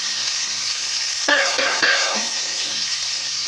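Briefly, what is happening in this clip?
Chopped cauliflower dropped into hot oil and a garlic-and-ginger tadka in a metal karahi. It sizzles steadily while a spatula stirs it, with frequent scraping clicks against the pan.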